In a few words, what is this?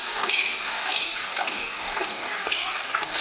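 footsteps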